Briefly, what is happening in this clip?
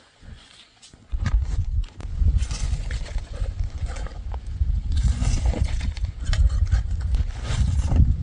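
Long-handled shovel digging into soil.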